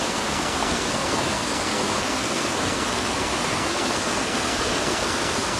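Water of a partly frozen mountain stream rushing, a steady full rush of flowing water.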